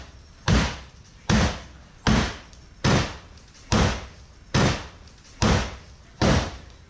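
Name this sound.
hammer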